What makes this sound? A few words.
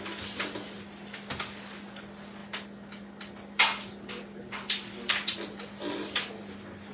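carrom board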